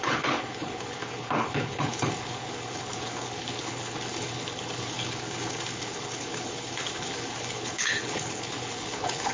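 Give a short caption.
Bacon strips sizzling in a nonstick frying pan, with chopsticks knocking against the pan several times as they stir.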